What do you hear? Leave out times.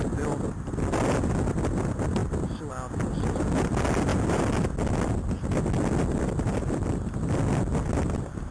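Strong wind buffeting the microphone in a loud rumble that swells and dips with the gusts, with road traffic mixed in underneath.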